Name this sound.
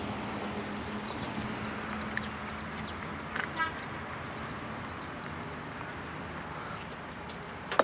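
car door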